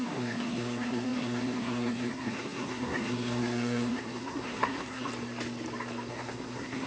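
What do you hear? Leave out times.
Electric pottery wheel running with a steady motor hum while wet hands press and smooth a broad slab of clay on the wheel head, making a soft wet rubbing and squelching sound.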